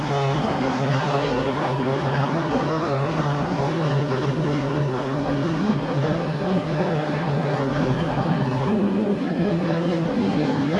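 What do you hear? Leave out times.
Dirt modified race cars running at speed on the track, a loud, steady engine drone that holds without a break.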